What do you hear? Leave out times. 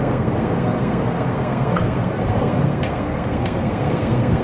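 A metal spoon clinking and scraping against a metal sauté pan as ravioli are lifted out onto a plate: scattered sharp clinks.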